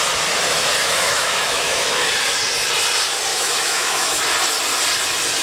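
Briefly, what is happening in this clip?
LMS Princess Coronation Class steam locomotive 6233 'Duchess of Sutherland' running into a station, a steady loud hiss of steam from its cylinder drain cocks over the sound of the train.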